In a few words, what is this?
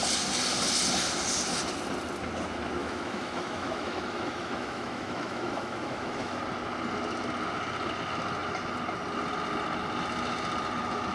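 steam locomotive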